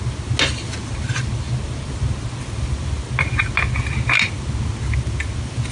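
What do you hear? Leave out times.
Hard plastic clicks and taps as a small clear plastic tank is handled on a plastic tray.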